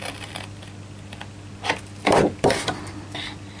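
Small paper-snip scissors cutting into cardstock: a few separate snips, mostly in the second half, the loudest a little over two seconds in.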